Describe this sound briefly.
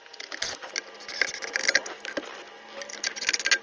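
Handling noise from work on a carpeted speaker enclosure: clicks, rattles and crinkling plastic.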